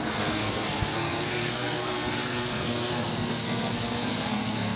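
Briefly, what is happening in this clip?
Several super banger race cars, typically with 3-litre engines, running hard round the track in a continuous loud engine noise.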